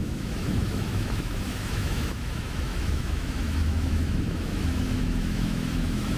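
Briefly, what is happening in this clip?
Heavy rain pouring steadily, with a deep rumble underneath.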